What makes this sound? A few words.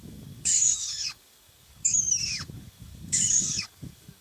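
bird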